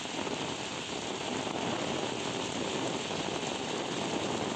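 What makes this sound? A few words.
rain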